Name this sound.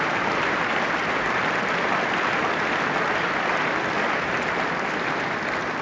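crowd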